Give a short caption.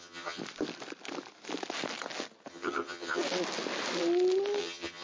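Snow crunching and crinkling right against the phone's microphone in a run of irregular crackles and clicks.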